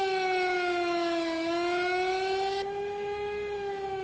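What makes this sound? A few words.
siren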